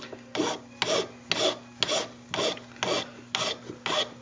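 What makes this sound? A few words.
file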